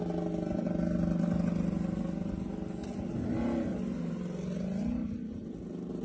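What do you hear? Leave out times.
Ducati Panigale V4 R superbike's V4 engine idling with a few throttle blips.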